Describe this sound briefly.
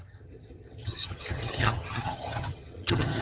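Wood lathe spinning a birch goblet with sandpaper held against it: a steady rubbing hiss over the motor's hum.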